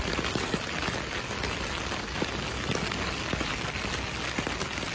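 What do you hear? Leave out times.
Rain falling on a hammock's rain tarp, heard from underneath it.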